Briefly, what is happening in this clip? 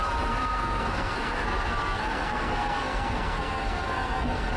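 Stuttgart GT4 Esslingen articulated tram running, heard from inside the passenger compartment.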